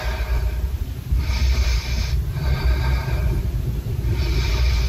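A woman breathing faintly and slowly while holding side plank, about four breaths of a second or so each, over a steady low room hum.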